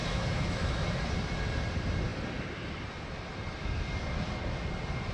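Jet engines of a twin rear-engined airliner running while it taxis: a steady rumble and hiss with a faint high whine.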